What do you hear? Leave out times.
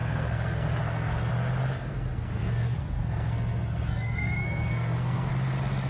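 Engine of a tracked military vehicle running steadily under load as it drives off-road through mud.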